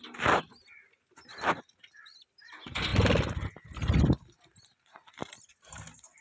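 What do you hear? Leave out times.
Budgies flapping their wings in about six short bursts, with a few high chirps in between.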